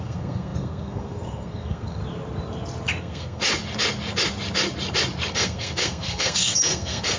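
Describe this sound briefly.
Rapid, forceful bhastrika/kapalabhati pranayama breathing through the nose.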